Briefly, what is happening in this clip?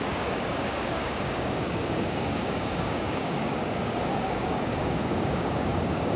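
Pacific Ocean surf breaking and washing up the beach, a steady rush of noise with no break.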